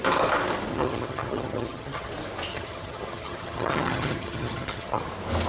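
A boat trailer carrying a Volzhanka 510 boat being pushed by hand across a concrete floor, giving a run of irregular clunks and rattles, loudest a little past three and a half seconds in. A low steady hum runs underneath.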